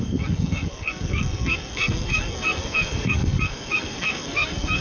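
Southern lapwing calling: a steady series of short, sharp notes, about three a second, each rising and falling in pitch, loudest around the middle. A low rumble runs underneath.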